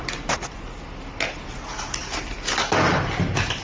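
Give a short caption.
A small cardboard box being opened and handled, with rustling and scattered clicks as an air filter-regulator and its packing are taken out and set down on a table.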